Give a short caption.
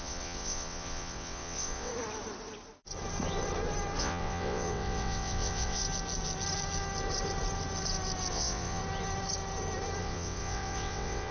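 Crickets and other meadow insects chirring in a dense, high-pitched chorus.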